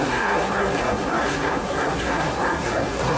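A metal spoon stirring a simmering cream sauce in a saucepan in a steady rhythm, about two to three strokes a second, as grated Parmesan is shaken in from a shaker.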